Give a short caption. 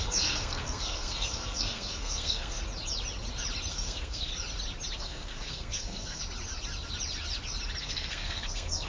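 Many small birds chirping and twittering together at once, unseen inside a dense bush, in a dense unbroken chorus of short high calls over a faint low background rumble.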